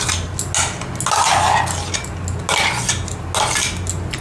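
A steel spoon scraping and knocking inside a stainless steel mixer-grinder jar to get out thick ground paste: about six sharp metal clinks with a short ring, with softer scraping between them.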